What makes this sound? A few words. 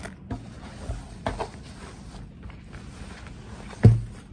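zipper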